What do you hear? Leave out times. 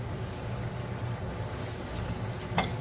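A pot of chicken simmering with a soft liquid bubbling over a steady low hum, and a few light knocks of a wooden spatula against the pot as leaves are pushed in.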